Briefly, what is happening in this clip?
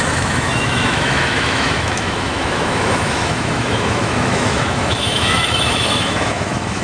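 Busy street traffic: a steady rumble of engines and road noise.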